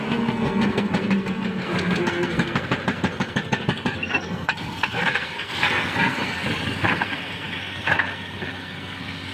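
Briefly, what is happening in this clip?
Hydraulic breaker on a Komatsu excavator hammering concrete in rapid, even blows.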